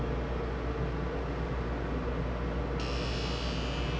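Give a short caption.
Skate sharpening machine running with a steady hum.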